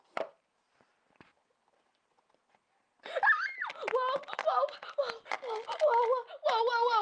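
A few faint clicks of plastic toy figures being handled on a table. About three seconds in, a child's high-pitched voice starts up loudly and runs on.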